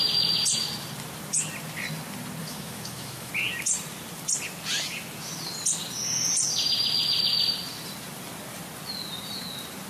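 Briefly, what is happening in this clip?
Small birds chirping.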